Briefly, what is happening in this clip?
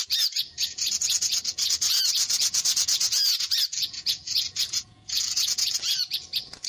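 Small-songbird lure call (suara pikat) played loud: a dense, continuous chorus of rapid, rising high chirps from several small birds calling over each other, used to draw small birds in.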